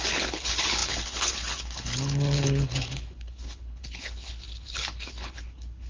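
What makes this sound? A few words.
plastic packaging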